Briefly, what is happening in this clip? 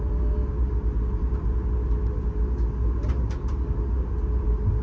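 Cabin sound of a Boeing 737 MAX 8-200 taxiing before takeoff: its CFM LEAP-1B engines at idle give a steady hum with a constant tone over a low rumble. A few faint clicks are heard now and then.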